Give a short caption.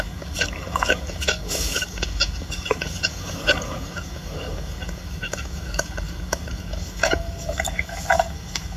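Boss OD-1 overdrive pedal handled by hand: faint scattered taps and clicks as its footswitch plate is pressed.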